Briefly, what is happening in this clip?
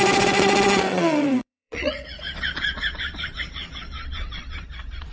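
An engine running steadily at a high, unchanging pitch.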